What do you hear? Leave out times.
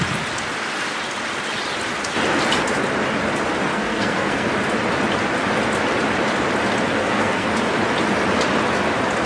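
Storm wind rushing through spruce and birch trees: a steady, dense rush with scattered small ticks.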